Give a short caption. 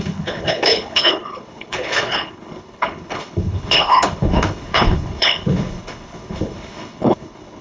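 Kitchen clatter of pots, dishes and utensils: an irregular run of knocks and clinks, some ringing like metal.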